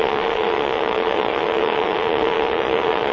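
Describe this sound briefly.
Steady hiss with a constant low hum tone underneath, the background noise of the audio feed from inside the Soyuz capsule.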